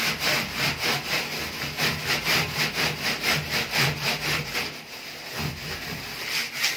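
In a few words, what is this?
scrubbing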